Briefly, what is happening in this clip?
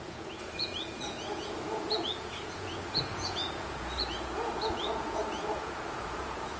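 Small songbirds chirping over and over in short, high notes throughout.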